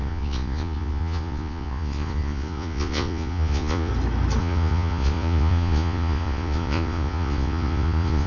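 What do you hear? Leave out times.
A heavy truck's diesel engine running steadily at a low rumble.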